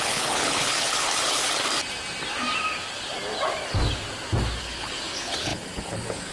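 Braised duck simmering in a clay pot, an even hiss that cuts off about two seconds in. Then quiet rural outdoor ambience with two dull thumps and a faint bird chirp.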